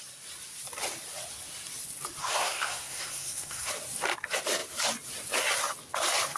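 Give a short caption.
Hands squeezing and crumbling gritty red sand-cement in a plastic tub.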